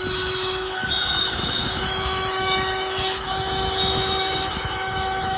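CNC router spindle milling a wooden cylinder turned on a rotary axis: a steady whine over the rasping of the bit cutting wood, with a brief louder moment a little before three and a half seconds in.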